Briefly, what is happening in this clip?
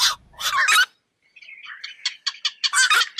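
Black-crowned night herons calling.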